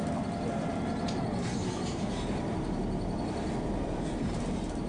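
Class 158 diesel multiple unit running, a steady diesel drone mixed with wheel-on-rail noise.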